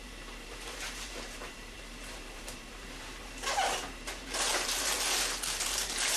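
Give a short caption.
Tuna kimchi stew boiling in an earthenware ttukbaegi on a gas burner.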